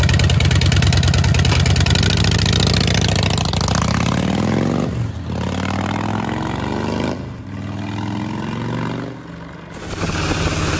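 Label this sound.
motorcycle engine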